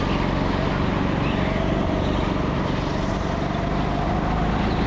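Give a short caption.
Onboard sound of a go-kart racing round an indoor track: a loud steady drone whose motor note rises and falls as the kart speeds up and slows through the corners.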